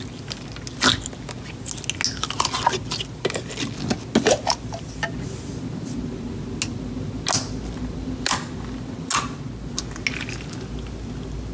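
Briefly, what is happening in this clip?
Glossy, clicky clear slime (Elmer's Retro Pop) being handled.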